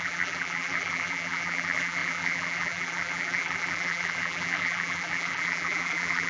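GM V8 diesel engine idling steadily, warmed up enough to have dropped off its cold-start high idle.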